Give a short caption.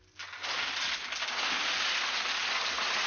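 Gravel pouring out of a tipped wheelbarrow onto a gravel bed.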